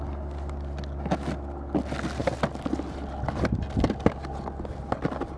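Plastic packaging crinkling and items knocking and shuffling inside a cardboard shipping box as things are dug out by hand, in scattered clicks and rustles over a steady low rumble.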